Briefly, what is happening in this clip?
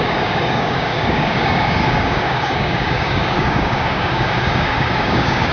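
Airbus A380-800's four turbofan engines at low thrust as the airliner taxis along the runway: a steady jet whine over a rumble.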